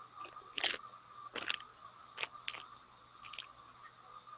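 About half a dozen short, faint clicks and crackles over a steady low hum, the loudest about half a second in.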